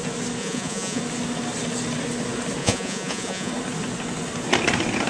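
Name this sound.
machine hum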